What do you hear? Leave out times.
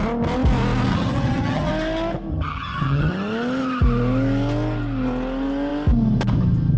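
Sports car engines accelerating hard through the gears. The pitch climbs during each pull and drops at each shift, with abrupt cuts between clips.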